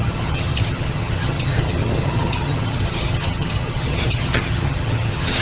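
Marker pens drawing on paper: many short, quick scratchy strokes, over a steady low hum.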